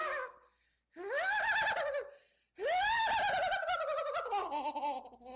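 A child's voice making three long, wavering ghost wails, 'ooo'-like; the last one is about three seconds long, slides down in pitch and stops abruptly.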